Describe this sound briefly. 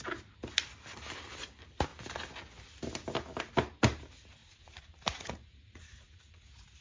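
Printed paper sheets being handled and folded, and clear tape pulled off a desktop tape dispenser and torn on its cutter.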